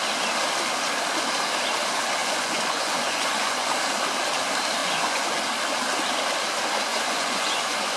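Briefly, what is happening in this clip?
Shallow stream running over a stony bed: a steady, even rush of flowing water.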